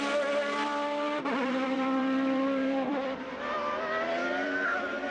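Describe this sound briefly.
Hillclimb sports-prototype race car's engine at full throttle, its pitch climbing through each gear and dropping sharply at every shift, lifting and picking up again several times for the bends.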